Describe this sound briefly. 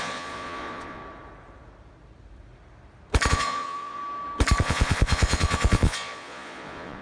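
Submachine gun firing on full auto in four bursts.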